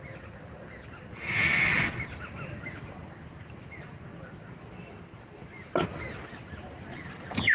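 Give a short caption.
Outdoor ambience with a steady high-pitched whine.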